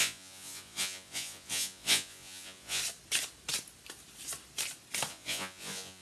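A deck of tarot cards being shuffled by hand, overhand from one hand to the other. Each pass makes a soft rustle or slap, about two to three a second.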